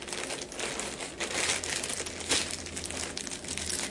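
Plastic mailer bag crinkling and rustling as it is pulled open and the contents are drawn out, in a run of short irregular crackles.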